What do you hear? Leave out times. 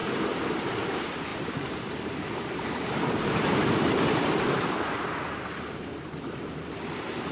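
Small waves breaking on a sandy beach.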